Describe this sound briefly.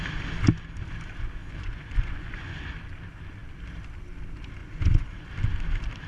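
Wind buffeting the helmet camera's microphone over the rumble of mountain bike tyres on a dry dirt trail. Several sharp knocks and rattles break in as the bike hits bumps and rocks.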